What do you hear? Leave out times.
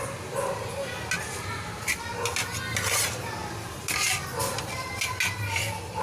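Metal spatula clinking and scraping against a wok as the food is stirred.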